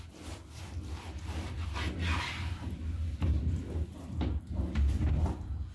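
Knife cutting raw camel meat on a cutting board, with scraping, rubbing and knocks of the blade and the meat being handled; the sharpest knocks come about three and a half and five seconds in.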